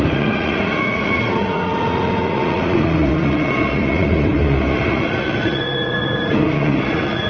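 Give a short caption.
Powerviolence band playing live, loud and dense: distorted guitar and bass with drums in a steady wall of noise.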